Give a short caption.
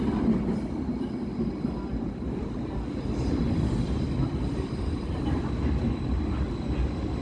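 Vienna U-Bahn SGP Type U2 metro train, rebuilt from a Type U, pulling into an underground station platform and slowing to a stop. The wheels and running gear make a steady low rumble throughout.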